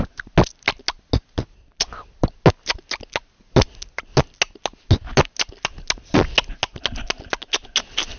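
A boy beatboxing into a headset microphone: quick, sharp mouth-made drum strokes, about four a second, stopping near the end.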